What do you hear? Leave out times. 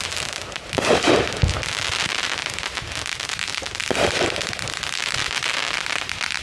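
Aerial fireworks bursting one after another.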